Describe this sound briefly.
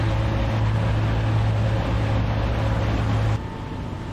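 Motorboat engine running steadily underway, a constant hum under a broad rush of noise.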